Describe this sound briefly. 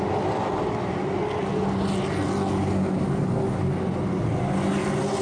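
Pack of short-track race trucks running hard around the oval, their engines a steady loud drone. The pitch rises and falls as trucks sweep past one after another, several times.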